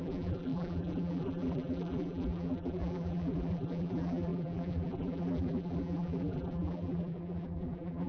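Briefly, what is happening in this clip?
Steady wind noise buffeting the camera microphone on a moving chairlift, a dull, even rush with no clear rhythm.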